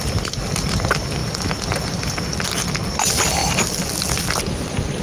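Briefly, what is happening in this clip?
Small wood fire crackling, with scattered sharp clicks and pops over a steady low hiss.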